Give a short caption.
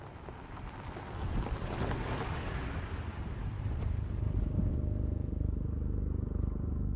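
Toyota Tundra pickup driving over gravel.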